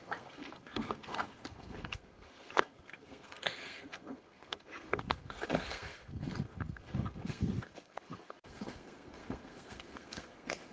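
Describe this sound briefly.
Footsteps of people walking along a forest track, with irregular crunches and clicks from the ground cover and brushing vegetation.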